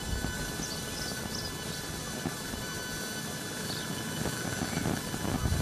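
Distant steady rumble of the Peppercorn A1 Pacific steam locomotive Tornado working its train across a bridge, with a few short high bird chirps.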